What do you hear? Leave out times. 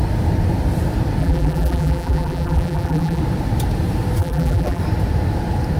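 Airbus A321 cabin noise in flight: a steady deep rumble of engines and rushing air, with a low hum and a higher, fainter whine held steady above it, heard from a window seat over the wing during the descent.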